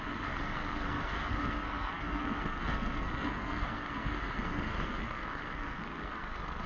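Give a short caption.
Motor scooter riding in traffic: steady engine drone mixed with wind rumble on the microphone.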